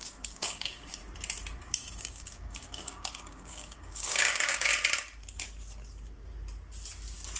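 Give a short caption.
Small clear plastic bags crinkling as they are handled and opened, with plastic beads clicking and spilling out of them, in many short bursts.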